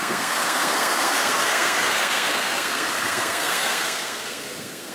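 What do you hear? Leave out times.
Small waves breaking and washing up a sandy beach.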